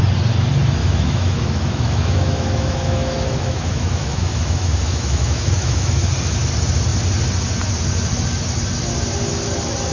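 Low, steady outdoor background rumble that slowly fades through the pause, with no distinct events.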